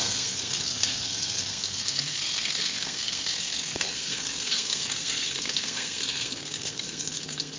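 Whole mackerel frying in hot oil in a pan: a steady sizzle with scattered sharp pops and crackles, and the wooden spatula working the fish. The sizzle cuts off abruptly near the end.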